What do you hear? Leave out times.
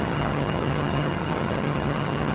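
Steady rushing of flowing river water.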